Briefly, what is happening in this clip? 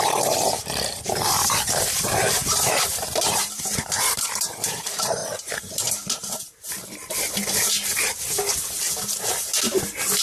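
A Rottweiler playing with a stainless steel water bowl: the metal bowl clanks and scrapes in a run of irregular knocks, with the dog growling at times.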